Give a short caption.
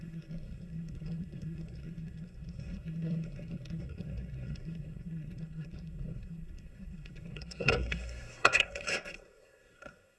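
Steady low rumble of a bicycle rolling along a concrete footpath.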